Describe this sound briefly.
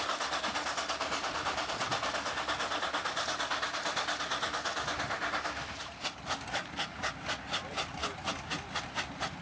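Steam traction engine's exhaust chuffing in a fast, steady beat as it pulls a gang plow.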